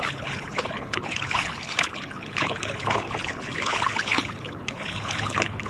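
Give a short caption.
Kayak paddle strokes: a double-bladed paddle dipping on alternate sides, with water splashing and dripping off the blades in irregular bursts.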